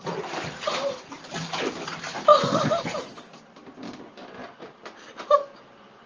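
Water splashing in a filled bathtub as a cat paws at it, for about three seconds. A short wavering vocal sound comes around two and a half seconds in, and a brief one near the end.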